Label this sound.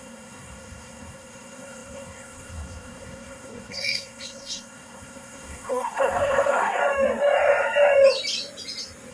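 rooster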